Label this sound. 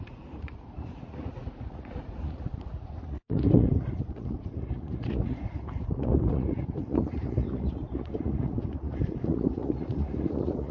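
wind noise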